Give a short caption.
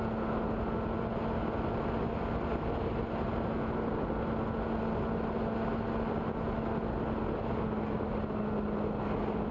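Multiplex EasyStar model plane's electric motor and pusher propeller running with a steady hum, over a constant rush of airflow, heard from a camera mounted on the plane in flight.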